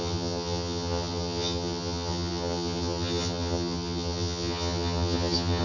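A steady low hum, with two short, high bird chirps near the end and a couple of faint clicks.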